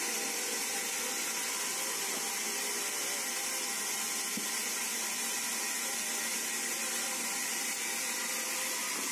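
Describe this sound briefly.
Large sawmill band saw running steadily as a log is fed through its blade, cutting it into slabs.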